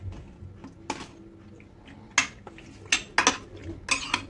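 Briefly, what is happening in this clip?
Metal spoon clinking and scraping against a ceramic baking dish while béchamel sauce is spread over macaroni.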